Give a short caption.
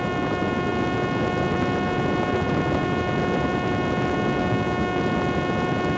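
Steady drone of a propeller motor in flight, holding one pitch throughout, over a rush of air.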